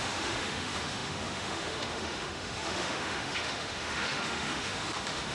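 Freight train covered hopper cars rolling past on the rails, a steady running noise of wheels on track, with a few sharp clanks in the second half.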